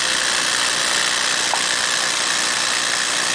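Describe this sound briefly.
Miniature two-cylinder opposed air engine running fast on compressed air: a steady, mostly high-pitched hissing whirr of air exhausting from the cylinders and the small flywheel spinning.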